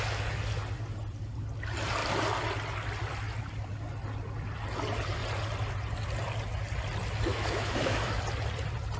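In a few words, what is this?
ocean waves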